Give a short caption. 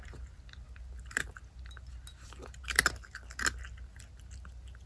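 A cat eating from a bowl: a steady run of small chewing clicks and crunches.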